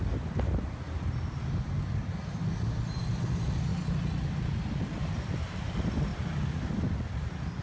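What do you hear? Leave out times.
Busy city street traffic: car and motorbike engines running and passing close by in a steady low rumble.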